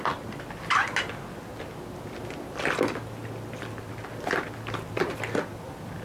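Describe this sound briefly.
Long latex elbow gloves being worked over oiled arms.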